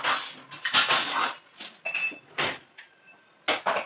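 Steel kitchen utensils and pans clattering and clinking as they are handled and put away in a dish-rack drawer: a quick series of knocks, one with a brief metallic ring about two seconds in.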